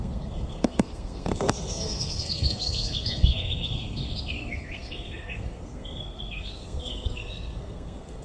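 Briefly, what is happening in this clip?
Many small birds singing and chirping at once, high overlapping calls that come and go throughout.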